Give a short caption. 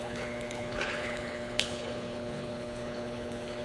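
Steady electrical mains hum made of several constant tones. Under it are faint hoofbeats of a horse loping and circling on arena dirt.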